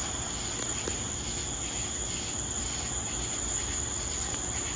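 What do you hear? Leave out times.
Chorus of night insects, crickets chirping steadily with an even, pulsing rhythm, over a low steady hum.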